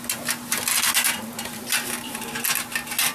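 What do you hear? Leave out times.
Steel cylinder-head gasket being lifted and worked off the studs of a Honda CB400 cylinder block: irregular metallic clinks, scrapes and rattles.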